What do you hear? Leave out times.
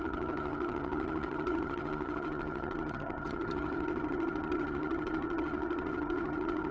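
A 125 cc trail motorcycle's engine idling steadily, heard close up from the bike's own handlebar camera.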